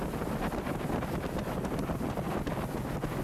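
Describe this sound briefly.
Heavy wind buffeting the microphone of a motorboat running over choppy water. Beneath it is a steady rush of the boat's running noise and water along the hull.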